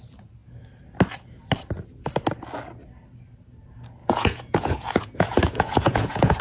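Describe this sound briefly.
Metal spoon stirring a wet, sticky glue-and-activator slime mixture in a plastic tub: rapid clicks, scrapes and squelches as the mixture starts turning into slime.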